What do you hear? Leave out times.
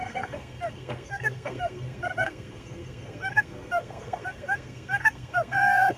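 Quail calls, many short curving chirps in quick succession, played as a lure for a quail trap.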